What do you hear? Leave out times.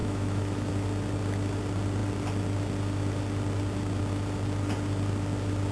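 A steady low hum with a fainter higher tone above it over a constant hiss.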